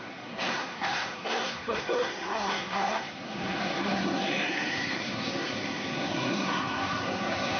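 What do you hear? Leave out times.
Indonesian tour buses' 'telolet' multi-tone horns playing short rhythmic tunes.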